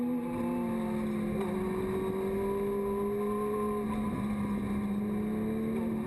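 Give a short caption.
Thunder Roadster race car's engine heard from inside the open cockpit at racing speed.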